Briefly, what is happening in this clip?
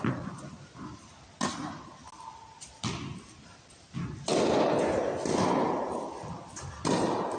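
Tennis ball thuds, struck and bouncing, echoing around an indoor tennis hall.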